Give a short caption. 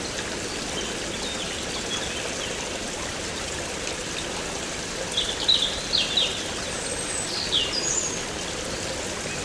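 Nature recording: a steady rush of flowing stream water.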